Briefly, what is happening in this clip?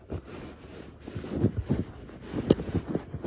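Paper bag crinkling and rustling as a cat pushes its face and paw into it.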